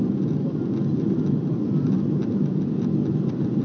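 Steady low rumble of a Boeing 777-300ER's GE90 engines and rushing air, heard inside the passenger cabin during the climb after takeoff.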